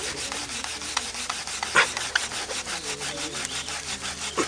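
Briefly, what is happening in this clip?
Friction fire-making: rapid, even back-and-forth sawing strokes rubbing against dry wood to raise an ember.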